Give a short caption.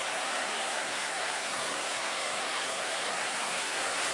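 Ocean surf breaking, a steady even rushing noise.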